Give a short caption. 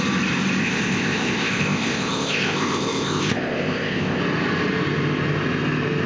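Loud, dense construction noise: jackhammers and grinders running together without a break.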